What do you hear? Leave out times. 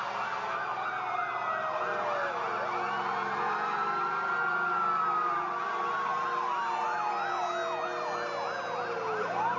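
Several fire engine sirens sounding at once as the trucks pass, mixing slow rising-and-falling wails with fast yelps.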